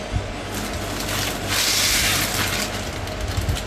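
Plastic bag of frozen peas, corn and red pepper rustling and crinkling as the vegetables are tipped out into a pot of boiling water, with one loud burst of crinkling about two seconds in.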